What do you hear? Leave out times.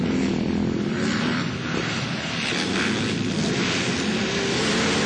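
Pit bike engines running and revving as the bikes ride the dirt track.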